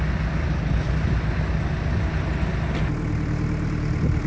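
Diesel engine idling steadily. About three seconds in, a click and a change to a closer, slightly higher steady engine tone, the idle of a Komatsu mini excavator.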